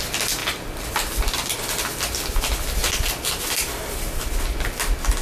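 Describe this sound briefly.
A small paper-and-plastic parts packet being handled and opened by hand: irregular crinkling and clicking with dull knocks.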